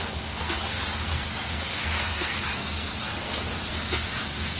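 High-pressure washer jet hissing steadily as it sprays across an excavator's steel tracks and side panels.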